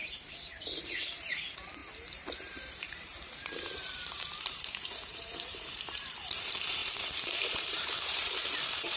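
Potato wedges frying in hot mustard oil in a kadai, sizzling. The sizzle starts about half a second in and gets louder about two-thirds of the way through. Near the end a spatula turns the wedges, with a few light scrapes against the pan.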